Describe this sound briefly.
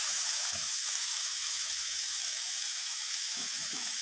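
Chopped onion, garlic, bird's-eye chillies and pounded dried shrimp sizzling steadily in oil in a non-stick wok, stirred and scraped with a wooden spatula.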